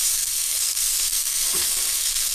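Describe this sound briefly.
Diced onion sizzling in hot oil in a cast-iron Dutch oven.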